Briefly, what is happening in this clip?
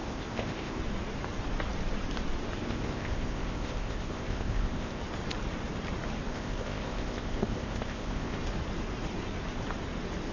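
Steady rain falling: an even hiss with scattered drops ticking through it.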